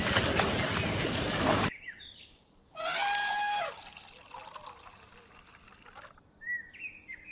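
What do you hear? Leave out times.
Muddy water splashing and sloshing in bursts as a baby elephant rolls and plays in a mud wallow, with small bird chirps between the splashes.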